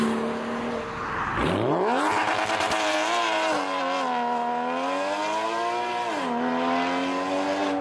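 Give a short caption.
Cars accelerating past one after another, engines revving.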